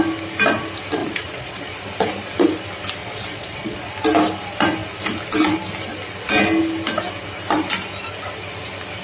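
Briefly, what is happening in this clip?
Chopped onions sizzling in hot oil in a stainless steel kadhai, while a perforated metal spatula scrapes and clinks against the pan in irregular strokes as they are stirred.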